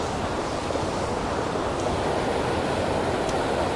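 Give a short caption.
Steady rushing of a small creek flowing over rocks.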